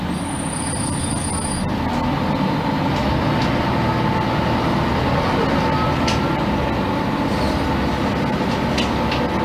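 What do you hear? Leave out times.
Ride noise inside a 1999 MAN NG312 articulated diesel city bus under way.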